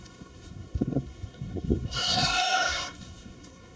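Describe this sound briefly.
Zwartbles lambs bleating.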